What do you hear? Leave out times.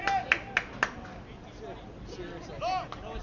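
Distant shouts and calls from players and spectators at an outdoor soccer field.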